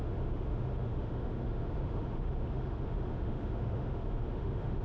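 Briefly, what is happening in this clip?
Steady low road rumble of a vehicle driving along an expressway, heard from aboard a moving vehicle.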